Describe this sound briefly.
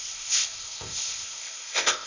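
Maandazi dough balls deep-frying in hot oil in a pan, a steady sizzle, broken by a few sharp knocks of the spoon against the pan.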